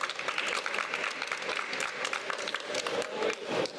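Audience applauding: a dense, irregular patter of many hands clapping.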